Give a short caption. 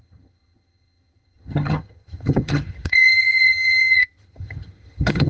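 Scattered thumps and knocks of children moving about a small room.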